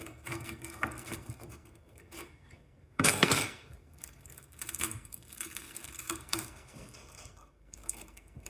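Irregular metallic scraping, rustling and clinking from handling the partly cut copper windings of an electric fan motor, with one louder scrape about three seconds in.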